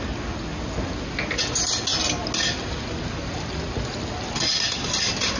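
Metal tongs clacking against a steel batter bowl and a wok's wire rack in two short flurries about two seconds apart, over the steady hiss of battered food deep-frying in oil.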